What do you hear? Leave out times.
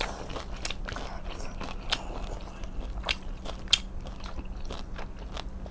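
Close-up crunching and chewing of hard taco shells: frequent sharp, irregular crunches as the shells are bitten and chewed.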